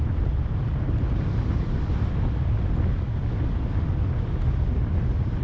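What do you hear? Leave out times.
Wind buffeting the microphone of a camera on a moving motorcycle: a steady, dense rush with a heavy low rumble.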